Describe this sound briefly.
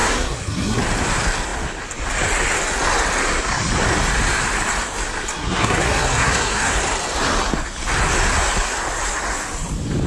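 Wind buffeting the microphone of a skier's moving camera, mixed with the hiss and scrape of skis running on packed snow, rising and falling with the turns.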